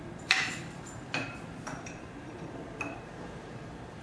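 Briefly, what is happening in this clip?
Scattered metallic clicks and knocks as the parts of a heat press's round plate attachment are handled and fitted onto the press head.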